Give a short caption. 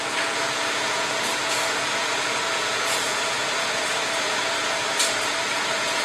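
MOPA fiber laser marking machine running a steady, even hum while it engraves lettering into a metal plate, with a few faint clicks.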